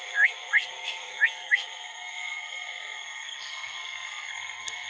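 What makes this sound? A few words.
whistle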